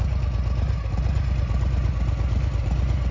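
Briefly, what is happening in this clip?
A 2022 Harley-Davidson Low Rider ST's stock Milwaukee-Eight 117 V-twin idles steadily through its exhaust. It was just started already warm.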